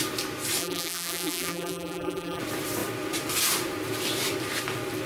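Rustling and handling of a fabric ATV rack bag, with several short scraping sounds, the loudest about three and a half seconds in, and a light tick near the end.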